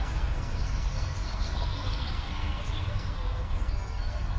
all the mornings of the ... - jun 22 2013 saturday 07:58
Maribor, Slovenia